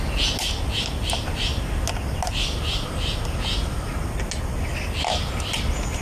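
A handful of sharp, irregularly spaced clicks from a handheld ham radio transceiver being handled and its controls worked, over faint rhythmic chirping in the background.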